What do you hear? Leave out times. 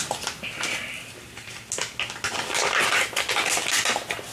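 Plastic candy pouch crinkling as it is handled, shaken and tapped out over a palm, in several bursts of crackly rustling.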